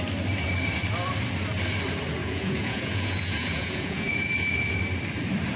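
Street ambience: indistinct voices of passers-by over a steady low rumble of traffic.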